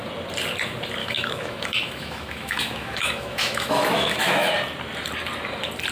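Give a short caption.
A person eating rice and curry with their hand.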